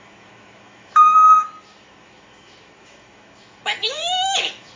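African grey parrot calling: a short, loud whistled note about a second in, then a longer speech-like mimicking call whose pitch rises and falls, a little before the end.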